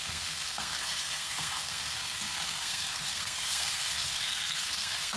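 Sliced squash sizzling as it stir-fries in oil in a nonstick frying pan, while a spatula turns it. There are a few light clicks of the spatula against the pan.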